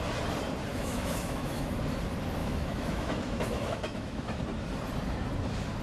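Double-stack intermodal container train rolling past: a steady, loud rumble of steel wheels on the rails, with scattered clicks as the wheels pass over rail joints.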